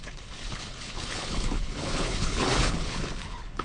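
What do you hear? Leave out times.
Black plastic trash bag rustling and crinkling as gloved hands grab it and pull it open, with several sharper crackles and shifting thumps of the rubbish inside.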